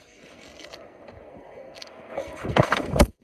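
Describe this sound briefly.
Skateboard wheels rolling over rough asphalt.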